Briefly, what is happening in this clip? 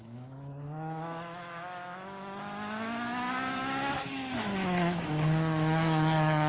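Rally cars at full throttle on a gravel stage, one after the other.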